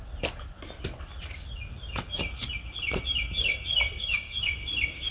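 A bird calling in a quick, even run of short, high chirps, about three a second, for some four seconds starting about one and a half seconds in. Under it are faint scattered clicks and taps of metal parts being handled on a lawnmower engine.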